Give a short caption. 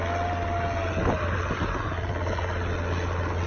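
Helicopter overhead, its rotor making a steady low drone.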